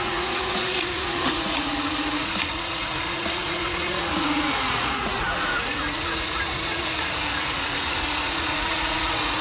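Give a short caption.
Electric motors of a Huina remote-control toy excavator whining as it works its arm and bucket, the pitch gliding up and down as the motors start, hold and stop.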